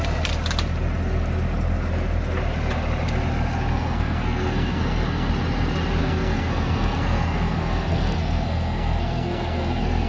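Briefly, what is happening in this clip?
Compact tractor's engine running steadily as its front-end loader bucket shoves into a pile of brush and logs.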